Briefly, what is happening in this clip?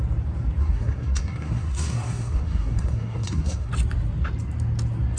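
Eating crab legs by hand: the shells crack and snap as they are bent apart, with biting and chewing of the meat. The clicks come irregularly over a steady low rumble.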